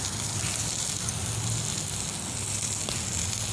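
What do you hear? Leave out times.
Steaks sizzling directly on hot charcoal just after their first flip, a steady hiss of searing meat and fire.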